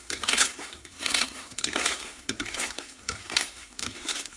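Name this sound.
slime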